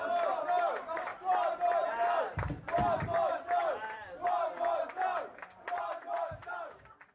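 Audience cheering and shouting with scattered claps, fading out near the end.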